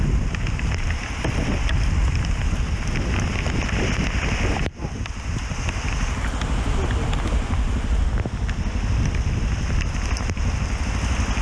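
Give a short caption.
Motorcycle riding in heavy rain, with wind buffeting the microphone, rain and road spray over the engine running.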